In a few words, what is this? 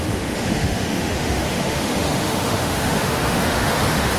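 river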